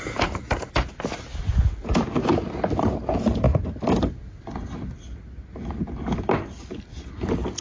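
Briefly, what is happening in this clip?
Handling noise from assembling a kids' electric ride-on car: irregular clicks, knocks and scrapes of its parts being fitted, with a few short pauses.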